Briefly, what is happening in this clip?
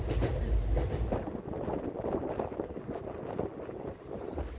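Uttar Banga Express sleeper coach in motion.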